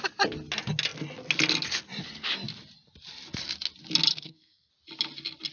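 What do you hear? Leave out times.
A hooked largemouth bass splashing and thrashing at the water's surface as it is landed by hand, with sharp clicks and knocks from handling it and the rod.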